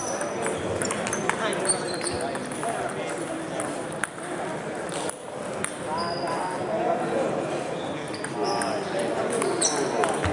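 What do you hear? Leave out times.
Table tennis ball knocking sharply off the paddles and table, with short high squeaks of sports shoes on a wooden floor.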